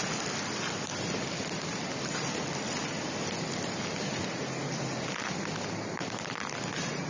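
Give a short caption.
Hands brushing and raking through dry conifer needles and twigs on the forest floor around a porcino.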